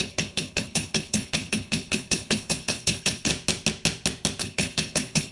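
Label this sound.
hammer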